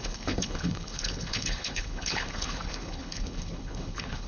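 Water trickling and lapping against the hull of a small drifting boat, with a string of sharp clicks and taps from hands handling a fishing rig.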